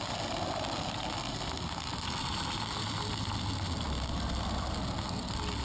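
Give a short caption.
Pork roast sizzling as it sears in hot oil in a cast-iron Dutch oven, a steady hiss over an uneven low rumble.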